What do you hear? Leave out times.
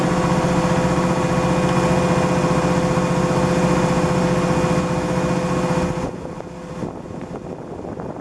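Yellow electric commuter train with its equipment running: a steady mechanical hum with a held mid-pitched tone.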